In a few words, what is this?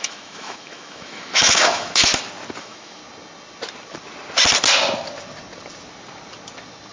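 airsoft gun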